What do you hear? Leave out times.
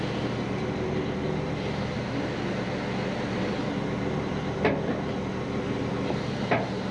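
Heavy-duty diesel truck engine running steadily during a trailer lift.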